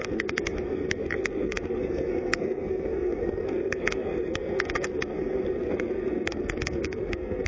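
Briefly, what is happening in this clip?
Steady rush of wind and road noise from a road bicycle ridden at race speed, picked up by a GoPro Hero 3+ action camera, with many sharp clicks and rattles scattered throughout.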